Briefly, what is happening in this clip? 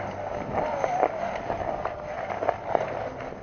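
Ice skate blades gliding and scraping over rink ice: a steady scraping hiss broken by frequent small clicks and scuffs.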